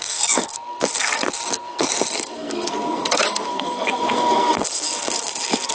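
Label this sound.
welder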